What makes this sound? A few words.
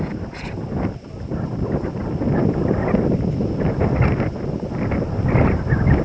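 wind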